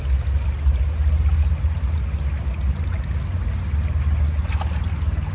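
Small river's water running steadily, with a constant low rumble underneath.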